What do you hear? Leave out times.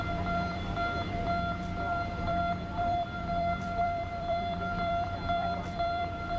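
Steady machinery hum: a constant high-pitched tone over a low rumble.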